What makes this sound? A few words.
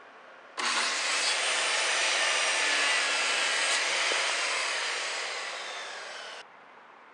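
circular saw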